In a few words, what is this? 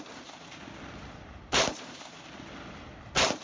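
rifle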